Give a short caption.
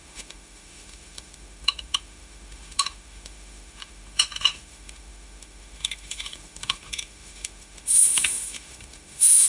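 A stainless steel axe-pendant bottle opener and its chain clink against a beer bottle's crown cap in light metallic clicks. Short hisses come as the cap is levered.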